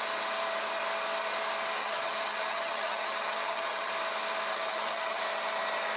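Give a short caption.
Electric hot-air popcorn maker running: the steady whir and whine of its fan blowing hot air through the kernels as popped corn is pushed out of the chute.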